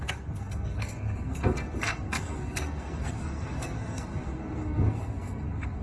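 Scattered light metallic clicks and taps as a band saw blade sharpener's head and a tungsten-carbide blade are handled and adjusted, with the grinder not running, over a steady low rumble.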